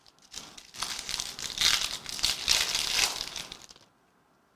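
Plastic trading-card pack wrapper crinkling and tearing as a pack of cards is opened by hand. It lasts about three seconds and stops about four seconds in.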